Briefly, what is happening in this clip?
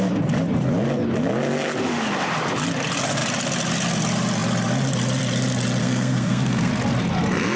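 Mega truck engine revving hard, its pitch repeatedly swinging up and down as the throttle is worked.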